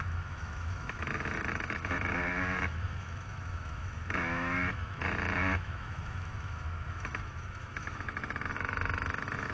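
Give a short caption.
Dirt bike engine revving up and dropping off again and again as it is ridden.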